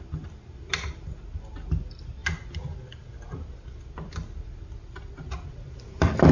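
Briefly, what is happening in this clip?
Light clicks and taps of a small hand tool and parts being worked on a scale model crane.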